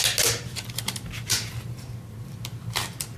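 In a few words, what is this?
packing tape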